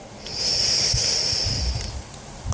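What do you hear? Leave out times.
A woman breathing close to the microphone.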